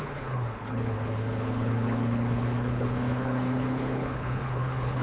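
Honda Element's 2.4-litre four-cylinder engine pulling the car along, heard from inside the cabin, with a new 1320 Performance rear engine mount fitted. The engine note drops a little about half a second in, then holds a steady drone.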